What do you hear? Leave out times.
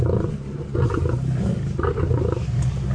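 Lions growling and snarling over a zebra kill as they feed, a continual run of short, rough calls.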